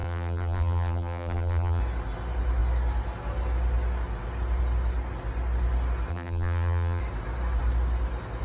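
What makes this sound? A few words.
diesel engine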